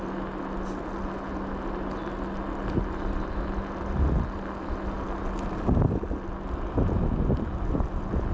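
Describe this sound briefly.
A vehicle running steadily with a low hum and rumble, and a few knocks.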